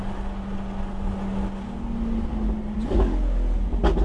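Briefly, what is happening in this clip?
Vehicle engine droning steadily over low road rumble while driving.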